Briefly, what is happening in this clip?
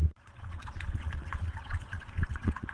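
Water from a garden hose running into an inflatable kiddie pool, trickling and splashing as the pool fills.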